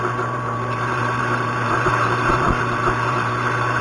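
Metal lathe running steadily during a grooving cut, a constant motor hum with a steady whine, and one short knock about two and a half seconds in.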